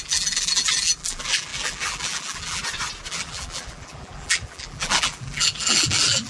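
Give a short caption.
Metal car parts and hand tools being handled, scraping and rubbing with a few sharp clanks, as the brake rotor is picked up and worked back toward the front hub.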